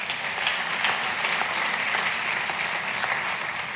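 Congregation applauding, a steady clapping of many hands.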